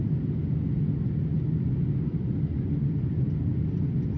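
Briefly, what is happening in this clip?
Steady in-flight cabin noise inside a Boeing 787-8 airliner: the constant low rumble of airflow and engines, unchanging throughout.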